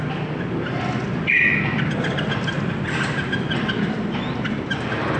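Yellow-vented bulbuls calling in a cage. A loud short call comes about one and a half seconds in, followed by a run of short chirps.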